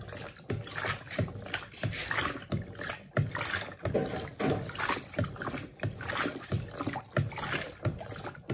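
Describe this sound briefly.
Electrolux Turbo Compacta 7 kg (LTC07) top-loading washing machine agitating a load of bed linen in water. It gives a rhythmic sloshing and splashing in quick, regular strokes as the agitator swings back and forth.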